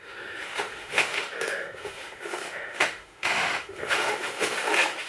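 Cotton tote bag and the items inside it being rummaged and handled: irregular rustling with a few sharp clicks, the sharpest a little after two and a half seconds in.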